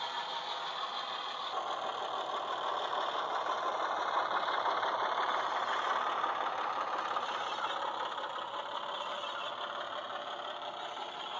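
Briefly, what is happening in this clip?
Model Class 24 diesel locomotive's DCC sound decoder playing a Jamie Goodman recording of the Sulzer diesel engine through the model's small speaker, with the model wagons rattling over the track.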